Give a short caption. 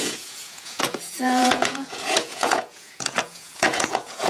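Plastic storage boxes being handled and set down on a wooden table: a quick, irregular run of clicks, taps and knocks.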